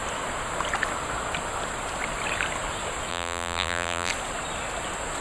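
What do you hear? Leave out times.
Paddling sounds from a sit-on-top kayak on a river: faint splashes and drips from the paddle scattered through, over a steady hiss.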